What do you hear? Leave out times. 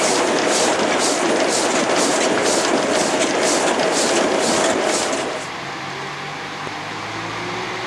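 Ok22 steam locomotive running, heard loud from the cab.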